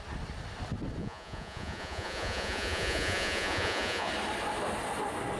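ČD Cargo class 130 ('Uhelka') Škoda electric locomotive running light past, its wheel and running noise swelling from about one and a half seconds in into a steady rush with a faint whine, then easing slightly near the end.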